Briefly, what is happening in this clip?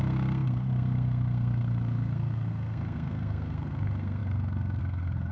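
Royal Enfield Classic 350 single-cylinder engine, fitted with a DNA Stage 2 performance air filter, running steadily under the rider at road speed.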